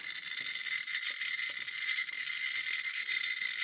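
Handheld Geiger counter clicking rapidly beside a piece of uranium ore bearing carnotite: the fast clicking is the sign of a count rate in the thousands of counts per minute.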